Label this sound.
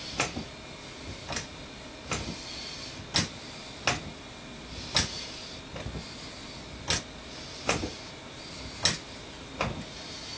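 stepper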